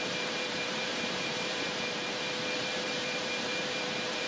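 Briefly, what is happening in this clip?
Steady jet cockpit noise on the aircraft's intercom recording: an even hiss with a low steady hum and a fainter high whine.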